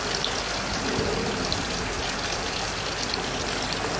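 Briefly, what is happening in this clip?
Steady outdoor background hiss with faint scattered ticks.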